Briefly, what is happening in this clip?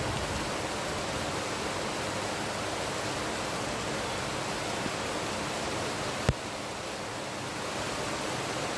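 Heavy rain falling, a steady even hiss, with three sharp clicks or knocks spread through it.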